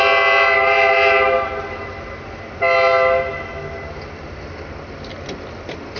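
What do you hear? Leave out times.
Air horn of a Romanian LDE2100 (060-DA) diesel-electric locomotive sounding a chord.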